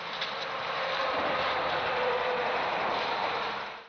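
Interstate traffic noise from the roadway above a wildlife underpass: a rush of tyre and engine noise that swells to its loudest about halfway through and then fades.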